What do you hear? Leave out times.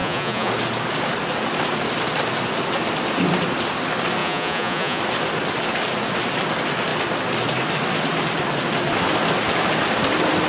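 Steady rain falling on tree foliage, with scattered single drops ticking through it.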